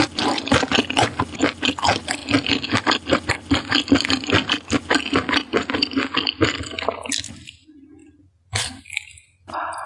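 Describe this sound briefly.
Crunchy chewing of deep-fried skewered food, close to the microphone: runs of rapid crackling bites and chews broken by several short pauses.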